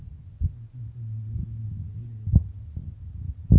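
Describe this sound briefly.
Muffled low thumps at irregular intervals, about six of them.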